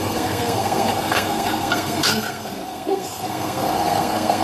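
Kitchen items being handled on a worktop, two short sharp knocks, over a steady low hum.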